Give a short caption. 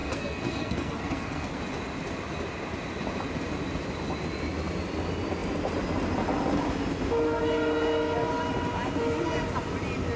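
Diesel-hauled passenger train running through the station at speed.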